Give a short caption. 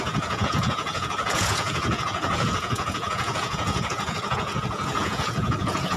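Fishing boat's engine running steadily, a constant high hum over an uneven low rumble of wind and water.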